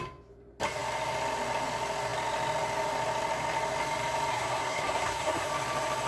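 KitchenAid tilt-head stand mixer: a sharp click, then about half a second in its motor starts and runs at a steady, unchanging pitch as the flat beater mixes flour into the dough.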